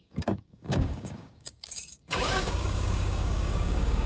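A few clicks and a heavy thud, then a car running steadily with a low, even hum, heard from inside the cabin as it drives.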